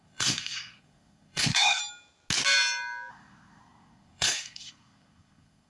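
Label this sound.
suppressed pistol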